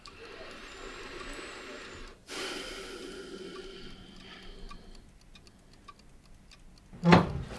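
Clocks ticking quietly, with a single loud thud near the end.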